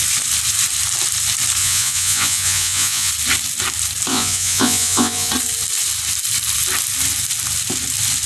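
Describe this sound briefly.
Garlic, shallots and spring onion sizzling in margarine in a wok, with a steady hiss, while a plastic spatula stirs them, scraping and tapping against the pan many times.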